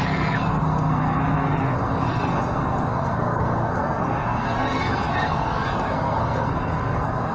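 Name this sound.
animal call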